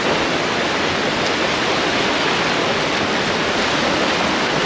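Steady rush of shallow surf washing in at the water's edge, an even hiss of moving water with no distinct breaks.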